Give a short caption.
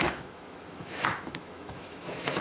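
Large kitchen knife chopping through a slab of frozen protein-yogurt bark and knocking on the wooden cutting board.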